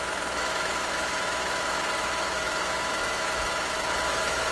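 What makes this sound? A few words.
film projector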